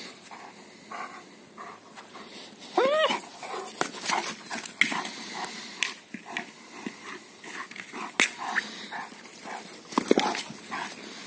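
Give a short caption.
German Shepherd playing with a plastic ball on grass: irregular knocks, thuds and scuffs as the ball is nosed and bitten.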